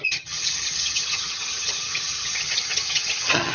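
A short sharp clunk, then water running from a tap into a sink; about three and a half seconds in, an electric hand dryer starts blowing with a steady motor hum.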